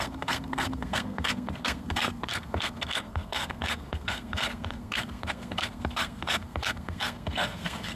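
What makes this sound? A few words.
knife scraping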